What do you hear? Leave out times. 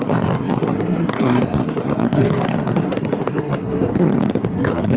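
Daytime fireworks.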